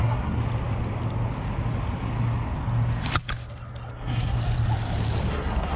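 A boat motor running with a steady low hum. A sharp click comes a little past three seconds in, followed by rubbing handling noise as fingers brush over the camera.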